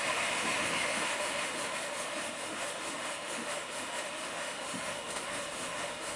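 5-inch gauge live steam BR Standard Class 4 tank locomotive running on a rolling road with its cylinder drain cocks open: a steady loud hiss of steam and condensate blowing out of the cylinders. A fast, regular beat of exhaust chuffs comes through from about one and a half seconds in as the cylinders warm up.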